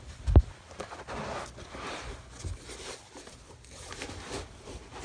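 Nike sneakers being pulled on and handled on carpet: faint rustling and shuffling, with one dull thump less than half a second in.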